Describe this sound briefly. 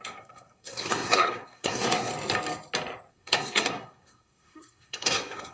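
Steel spoon scraping and clinking against a black frying pan as semolina is stirred while it roasts in a little oil, in irregular strokes with short pauses between them.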